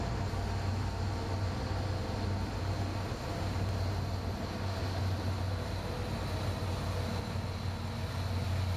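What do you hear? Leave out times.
Norfolk Southern diesel locomotives passing with a steady low engine drone.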